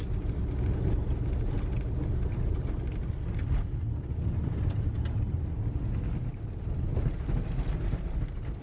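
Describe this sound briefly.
Toyota RAV4 heard from inside the cabin.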